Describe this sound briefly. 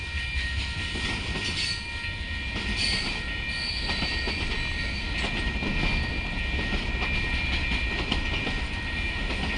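Freight train cars, boxcars and covered hoppers, rolling past close by at a grade crossing with a continuous steady rumble of wheels on rail.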